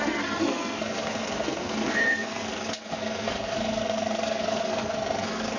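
35mm film projector running steadily, its shutter and film-advance mechanism making a continuous mechanical whir with a fine regular flutter. There is a brief dip about two and a half seconds in.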